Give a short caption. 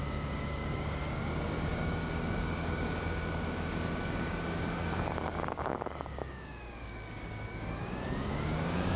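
FPV aircraft's motors and propellers whining steadily at a high pitch.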